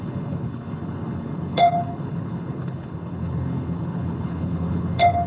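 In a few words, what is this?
laptop alert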